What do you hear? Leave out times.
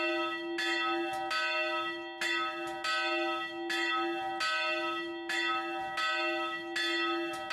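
Early-18th-century Nuspicher-cast church bell swinging and ringing.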